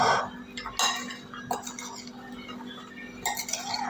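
Two metal spoons tossing pasta salad in a glass bowl: a soft scraping rustle of the food with a few sharp clinks of metal on glass, the loudest about a second in.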